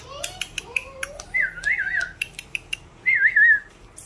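A person whistling with a high warbling tone, twice, over a string of sharp tongue clicks, calls meant to catch a puppy's attention.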